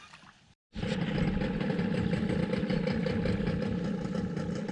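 A boat engine idling steadily close by, with a fast even pulse. It begins abruptly about a second in, after a brief quieter stretch.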